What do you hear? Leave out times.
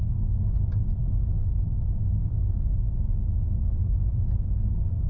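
Steady low rumble of a car driving, engine and tyre noise heard from inside the cabin on a rough chip-seal road, with a few faint ticks.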